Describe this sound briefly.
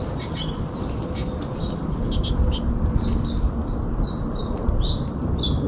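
American goldfinches chirping at a thistle feeder: many short, high call notes scattered through, over a steady low background rumble.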